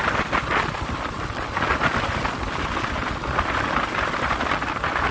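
Steady wind rush over the microphone of a Yamaha Crypton S riding at road speed, with engine and road noise underneath.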